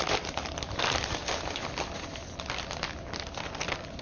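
A mailing envelope being opened by hand: crinkling and rustling, loudest in the first second, then quieter as the contents are slid out onto the table.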